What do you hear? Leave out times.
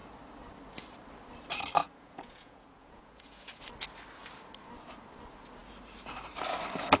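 Hands handling an antique Willcox & Gibbs hand-crank sewing machine: a few sharp clicks and knocks against its cast-iron frame and wooden base.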